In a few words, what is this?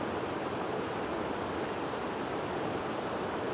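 river rapids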